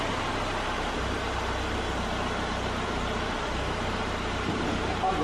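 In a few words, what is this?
car engine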